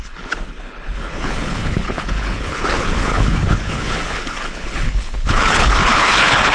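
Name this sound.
wind noise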